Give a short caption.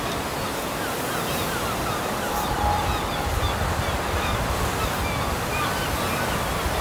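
Many short bird calls scattered over a steady wash of sea surf and wind.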